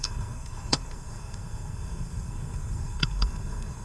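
A few small, sharp clicks of metal parts being handled on a JATCO JR403E transmission valve body: one sharp click about a second in and a pair just after three seconds, with fainter ticks near the start.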